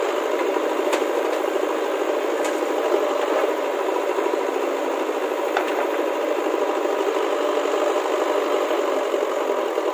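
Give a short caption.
Diesel engine of a JCB backhoe loader running steadily while its rear bucket digs, together with a farm tractor's diesel engine idling.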